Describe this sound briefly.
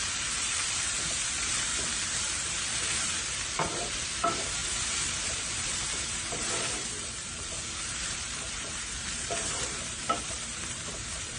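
Coriander leaves, garlic and onion sizzling in mustard oil in a nonstick frying pan, stirred with a wooden spatula that scrapes and taps the pan now and then.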